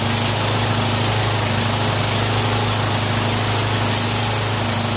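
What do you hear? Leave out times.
MTD lawn tractor's engine running steadily at a constant speed, with no change in pitch or load.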